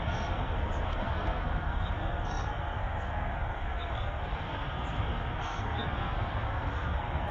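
Steady outdoor background hiss with a low rumble, and faint short bird chirps every second or so.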